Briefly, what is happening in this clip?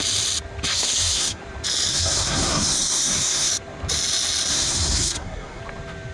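Stick (arc) welding.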